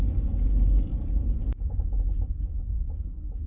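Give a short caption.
Steady low rumble of road and tyre noise inside a Honda Element being driven on a snow-covered road.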